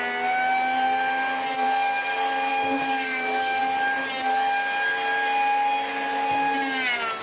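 A 900 W electric hand planer running at full speed as it shaves a pine board, giving a steady high whine. Its pitch drops near the end.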